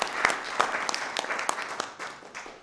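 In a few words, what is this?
audience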